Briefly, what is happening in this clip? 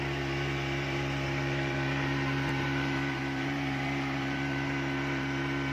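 Speedboat's outboard motor running steadily at speed, an even, unchanging drone, with a rushing hiss of water from the wake over it.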